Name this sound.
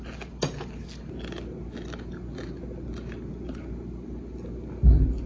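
eating crunch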